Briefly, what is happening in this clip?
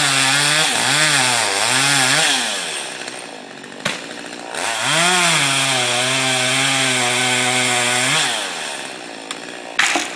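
Chainsaw revving up and down.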